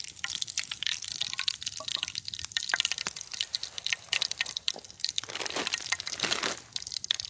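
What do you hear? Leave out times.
Liquid pouring and dripping in several bursts.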